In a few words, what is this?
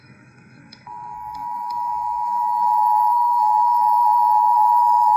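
EAS alert tone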